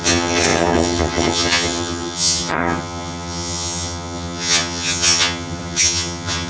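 A long metal ruler and drafting tools being handled on a paper-covered table: scattered light knocks and clicks, with one sharper clack about two and a half seconds in.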